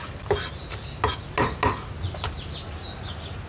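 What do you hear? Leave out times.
Cleaver cutting pork belly on a thick round wooden chopping block: irregular sharp knocks of the blade on the wood, some coming in quick clusters.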